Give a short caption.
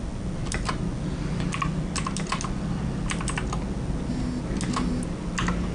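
Computer keyboard keystrokes: single clicks and short runs of clicks, slow and irregular.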